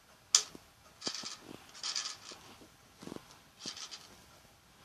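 Handling noise from a hand at the console and disc: one sharp click about half a second in, then several short rubbing, scratching sounds.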